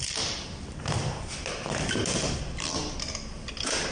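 A few scattered light taps and clicks, with soft scraping rustles, as a thin LCD glass panel and its plastic frame are handled and lifted off the TV's diffuser layers.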